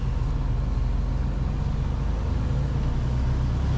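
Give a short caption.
Mercedes-Benz Actros truck's diesel engine and road noise inside the cab while driving, a steady low rumble.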